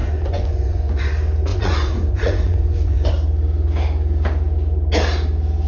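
A man's heavy, gasping breaths, in quick uneven strokes with a sharper gasp or cough about four and a half seconds in, over a low steady hum.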